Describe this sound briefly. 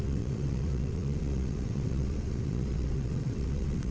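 Steady, loud cabin rumble of a McDonnell Douglas MD-88 airliner in flight on descent: rushing airflow and its rear-mounted Pratt & Whitney JT8D turbofans, heard from a window seat over the wing.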